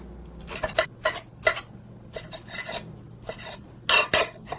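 Chef's knife dicing green pepper on a marble cutting board: irregular sharp clicks of the blade striking the stone, about three a second, with a louder pair about four seconds in.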